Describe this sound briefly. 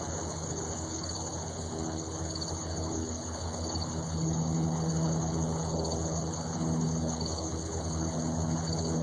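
Crickets trilling steadily at a high pitch.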